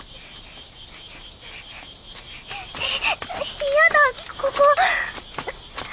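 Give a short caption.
Steady high insect chorus in the background.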